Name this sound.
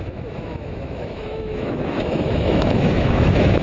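wind noise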